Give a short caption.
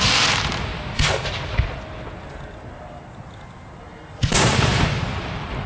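Aerial fireworks shells bursting at close range.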